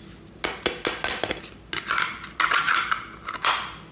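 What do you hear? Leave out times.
A hard plastic slime case being handled as its snap lid is pried at, giving sharp plastic clicks and snaps in several quick clusters.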